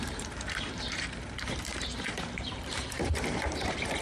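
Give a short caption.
Kittens eating wet food and dry kibble from plastic trays close up.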